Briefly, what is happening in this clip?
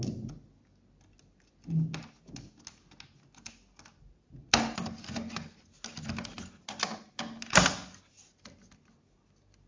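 Plastic cabinet parts of a 1979 National mini TV being handled and fitted together: scattered knocks and a few louder thunks.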